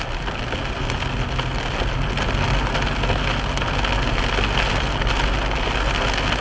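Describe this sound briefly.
Car driving on a wet road in rain, heard from inside the cabin: a steady mix of tyre, road and engine noise with rain on the car.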